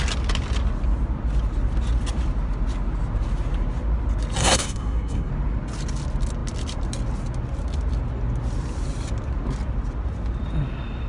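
Eating a burger: chewing with scattered crinkles and scrapes of the paper wrapper being handled, the loudest rustle about four seconds in, over a steady low hum.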